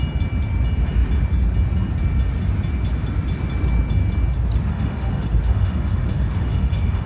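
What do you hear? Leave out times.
Union Pacific freight train's tank cars and covered hopper cars rolling past: a steady, heavy rumble of steel wheels on rail.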